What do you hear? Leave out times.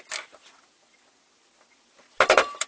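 Wooden boards and tools being handled on a workbench.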